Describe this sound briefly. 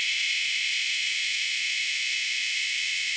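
Dog day cicada singing close up.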